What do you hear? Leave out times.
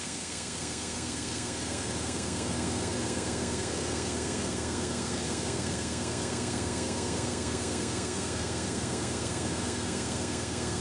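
Remos GX light sport aircraft's Rotax 912 engine and propeller running steadily at full throttle in a climb, heard inside the cockpit as a constant drone with a few steady tones over a wash of wind noise.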